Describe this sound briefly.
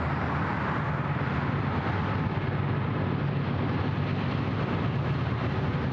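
Diesel-electric freight locomotives passing under load with a steady, deep engine drone.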